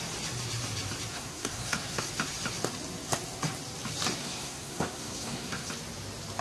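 Sliced mushrooms and garlic sizzling in a nonstick wok while a plastic spatula stirs them, with frequent light clicks and scrapes of the spatula on the pan as beef bouillon cubes are stirred in to dissolve.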